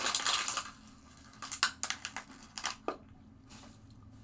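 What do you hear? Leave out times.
Plastic water bottle being handled.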